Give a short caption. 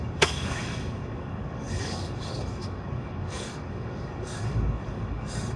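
A man breathing hard during burpees, with a series of short, forceful exhalations.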